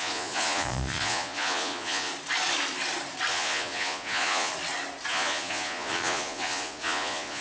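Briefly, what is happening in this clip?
Milk squirting from a cow's teats into a steel pot during hand milking: a quick, even run of rhythmic hissing squirts.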